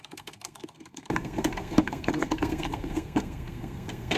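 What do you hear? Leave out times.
Many small clicks and taps of hands handling a car door lock knob, with a threaded aluminium knob being screwed onto the lock rod by hand.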